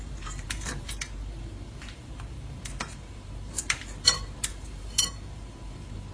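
Scattered sharp clicks and taps, about ten at irregular intervals, from an African grey parrot picking with its beak at a lidded metal pot on a stove.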